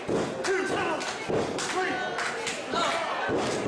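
Wrestling crowd shouting and yelling, with repeated thuds and slaps from the ring.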